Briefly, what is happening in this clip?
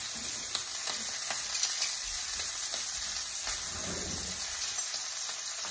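Steaks frying in oil in a pan over medium heat, a steady sizzle, with repeated clinks and knocks of kitchen utensils being handled in an open drawer.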